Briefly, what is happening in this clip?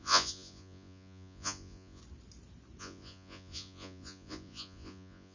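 Close-up mouth sounds of a person chewing and biting fried food, with many small crisp crunches and clicks.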